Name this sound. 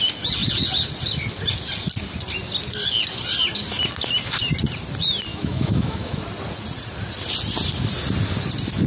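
birds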